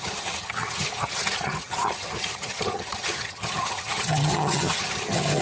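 Two Rottweilers playing over a stick in dry leaf litter: leaves rustle and twigs crack as they chew and tug. A short, low dog growl about four and a half seconds in is the loudest sound, with another brief one near the end.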